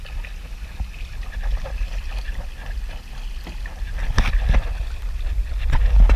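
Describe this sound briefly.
Kayak paddling on calm water: paddle strokes splashing and water gurgling along the plastic hull, with scattered knocks and a steady low rumble.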